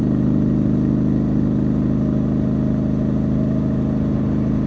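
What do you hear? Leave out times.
Triumph Scrambler 1200 XC's 1200 cc parallel-twin engine under way, heard raw from the rider's seat.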